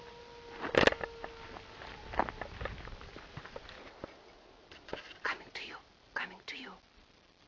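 A wolf howl held on one steady pitch for about two and a half seconds, cut across by a sharp loud knock about half a second in.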